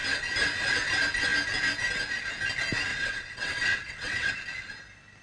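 Bullock carts galloping along a dirt road, heard on an old film soundtrack: a steady jingling, squealing clatter that fades away in the last second or so.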